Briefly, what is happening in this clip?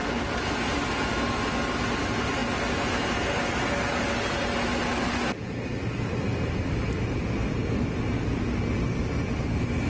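Buses idling in a queue: a steady engine hum with a few steady tones.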